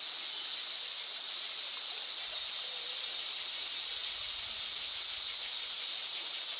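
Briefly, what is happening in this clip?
Steady, high-pitched chorus of rainforest insects trilling, over the gentle flow of a shallow stream.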